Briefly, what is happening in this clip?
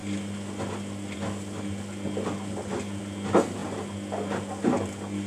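Washing machine drums turning on a wash cycle: a steady motor hum.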